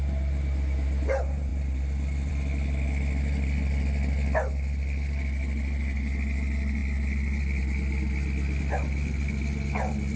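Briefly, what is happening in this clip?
1957 Dodge D100 pickup's engine running steadily at low revs, a deep, even sound with no revving. A dog barks five short times over it.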